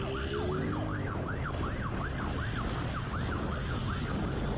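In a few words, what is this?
siren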